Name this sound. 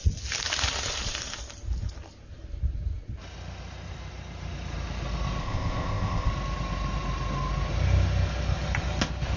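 car tyre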